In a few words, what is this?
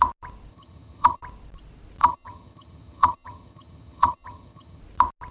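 water drop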